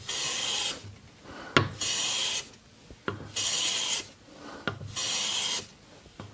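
Hand plane cutting shavings from a board with a freshly sharpened, crowned blade: four hissing strokes about a second and a half apart, each with a light knock between them.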